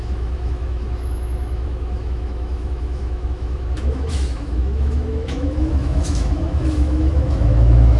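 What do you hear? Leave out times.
Heuliez GX 137 city bus running, its Iveco Tector 7 six-cylinder diesel giving a steady low rumble.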